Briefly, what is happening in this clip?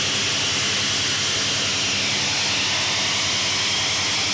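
Pressure washer lance spraying a greasy floor.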